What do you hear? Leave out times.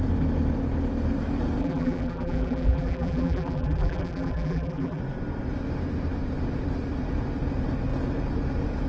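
Scania DC9 five-cylinder diesel engine of a Scania K280UD double-decker bus, heard from inside the passenger cabin, pulling under full throttle on an uphill climb.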